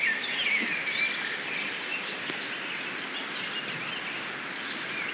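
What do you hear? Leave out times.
Birds chirping and trilling over a steady outdoor background hiss.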